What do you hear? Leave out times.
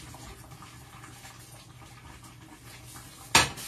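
Kitchen clatter of pots, dishes and cutlery being handled.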